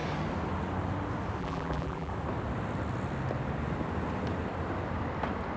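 Steady outdoor road-traffic noise: an even low rumble with a few faint ticks.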